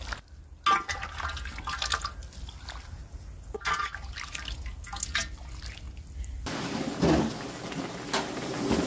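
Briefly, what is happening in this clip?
Broth dripping and splashing back into a cast-iron cauldron as cooked duck pieces are ladled out into a wok, with sharp clinks and scrapes of the metal ladle against the iron pots.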